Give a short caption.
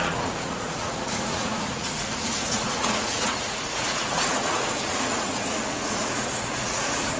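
Double-stack intermodal freight cars rolling past: a steady rush of steel wheels on rail, broken by irregular clicks and knocks from the wheels on the track.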